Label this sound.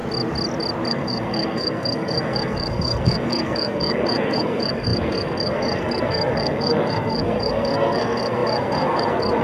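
jet airliner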